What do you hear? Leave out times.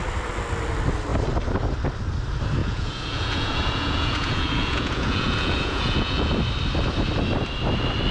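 Electric scooter at speed on a track, its motor giving a high-pitched whine that rises and falls with speed, over heavy wind rumble on the microphone.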